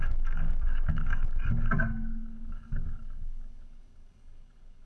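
Muffled, irregular knocking and rubbing on a GoPro's waterproof housing mounted on an AR-15 as the rifle is handled and settled, dying away after about two seconds into a quiet stretch.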